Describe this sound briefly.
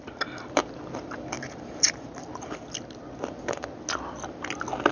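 A person chewing boiled frogs close to the microphone, with many irregular sharp crunches and clicks as the small bones are bitten.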